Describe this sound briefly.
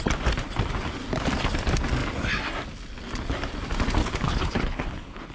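Mountain bike riding over a rough dirt trail: wind buffeting the microphone over tyre noise, with frequent knocks and rattles from the bike over the ground.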